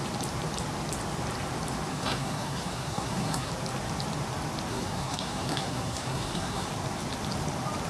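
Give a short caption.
An old cat licking and chewing soft tofu from a small ceramic bowl: irregular small wet clicks and smacks, a few at a time, over a steady low background hum.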